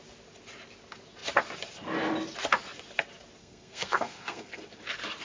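Sheets of a 30 × 30 cm designer paper pad being turned over one after another, a handful of short paper rustles and taps.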